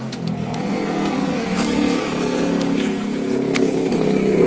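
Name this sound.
pigeon handling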